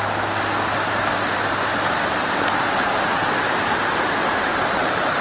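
Steady rushing of a rocky mountain creek.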